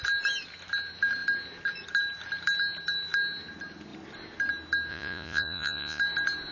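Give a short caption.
A small metal bell jingling over and over at an uneven, rapid pace, rung to warn other riders on the trail, over a low rumble of riding.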